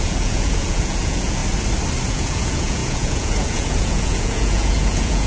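Coach's diesel engine running low and steady as the bus pulls slowly across the terminal, under an even hiss of background noise.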